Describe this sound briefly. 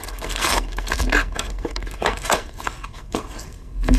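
Hands tearing open and crinkling the wrapping of a baseball card box and its packs.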